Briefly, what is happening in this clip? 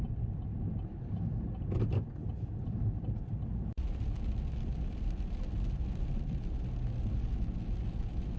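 Steady low rumble of road and engine noise from a vehicle driving on a rain-wet highway, heard from inside the cab.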